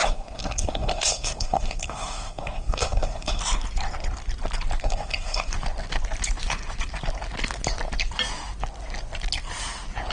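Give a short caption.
A person chewing and crunching close to a clip-on microphone, eating turkey meat and fufu in okra soup, with sharp crunchy clicks scattered throughout.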